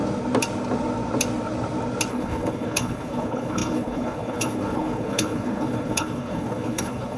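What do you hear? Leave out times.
Stationary exercise bike being pedalled at a steady pace.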